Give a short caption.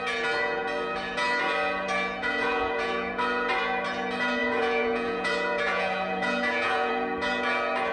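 Full peal of four swinging church bells, tuned g', B (German h'), d'' and e'', which are out of tune with one another; they are Oberascher bells cast after the war, about 1,300 kg together.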